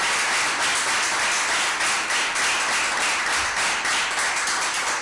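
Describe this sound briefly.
Audience applauding.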